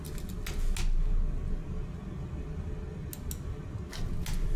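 Scattered sharp clicks of a computer mouse and keyboard. A few come about a second in and several more toward the end, over a low rumble.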